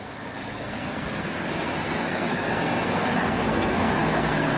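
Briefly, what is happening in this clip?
Ikarus 280 articulated city bus and its six-cylinder diesel engine driving up and past at close range.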